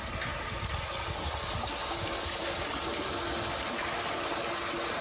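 Rainwater pouring into a storm drain and churning under the grate: a steady rush of splashing water.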